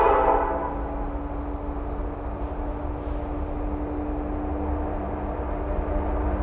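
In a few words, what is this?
train horn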